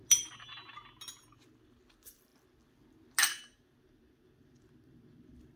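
Small ceramic bowl clinking against a clay mortar as chilli flakes are tipped in: a sharp ringing clink about a third of a second in, lighter taps around a second later, and another ringing clink about three and a half seconds in.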